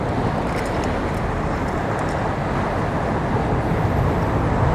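Ocean surf washing against a rocky shore, a steady rush of noise.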